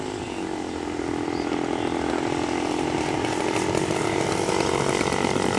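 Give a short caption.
Engines of giant-scale radio-control Cub model airplanes running in flight.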